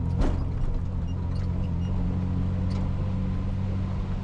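Car engine running at a steady low drone while driving, with a single sharp knock about half a second in.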